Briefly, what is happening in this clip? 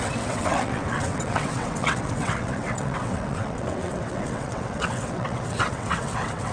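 Two dogs, a Bernese mountain dog and a brindle pup, play-wrestling.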